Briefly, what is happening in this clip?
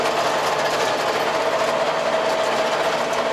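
Tractor engine running under tilling load with a rotary tiller, heard from inside the cab as a steady drone with a whine.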